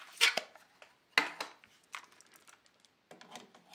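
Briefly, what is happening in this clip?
Handling noise from a cassette deck and cassette: irregular sharp plastic clicks and clacks mixed with brief rubbing and scraping.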